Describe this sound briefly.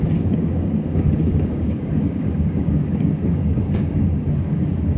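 BKM-60102 tram running between stops, heard from on board: a steady rumble of the wheels on the rails and the running gear.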